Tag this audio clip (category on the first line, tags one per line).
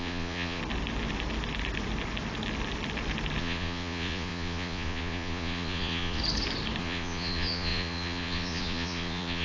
Soundscapes > Nature
alice-holt-forest
nature
phenological-recording
raspberry-pi
sound-installation
weather-data